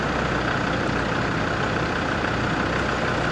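Steady rush of river water flowing around a vehicle stuck midstream, over a low steady hum.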